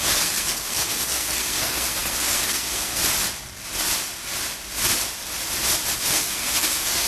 Sound effects > Objects / House appliances
Tweaking many plastic bags. Recorded with Zoom H2.